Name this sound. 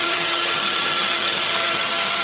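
sander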